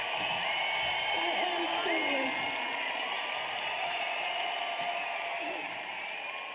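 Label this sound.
voices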